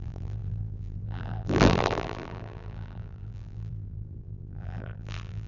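A man breathing hard and gasping in short breaths while doing push-ups, with one much louder, sudden burst about one and a half seconds in. A low steady hum runs underneath.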